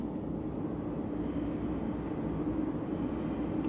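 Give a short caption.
MTR train running on the track behind platform screen doors: a steady low hum and rumble that grows slightly louder.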